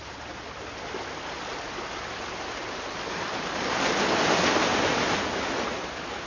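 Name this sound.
ocean waves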